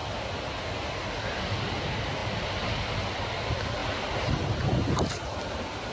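Outdoor ambience of wind rumbling on the microphone over a steady background hum, with one brief sharp knock about four and a half seconds in.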